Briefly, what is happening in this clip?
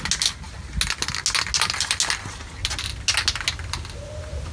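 Aerosol can of primer spraying in repeated short bursts of hiss, with pauses between. Some bursts break into quick, even pulses.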